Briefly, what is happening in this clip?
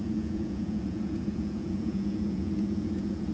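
The Boeing 777-300ER's GE90 engines idling, heard inside the cabin: a steady drone with a low hum and a faint high whine over it.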